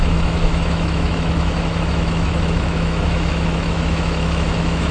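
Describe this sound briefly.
Bus terminal ambience dominated by a bus's engine idling: a steady low hum and rumble.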